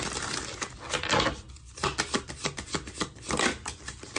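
A deck of oracle cards being shuffled by hand, with quick clicks and flutters of card edges slapping together and several louder riffling swells.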